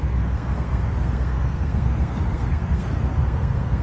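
Steady background noise with a low rumble and hiss, with no distinct event standing out.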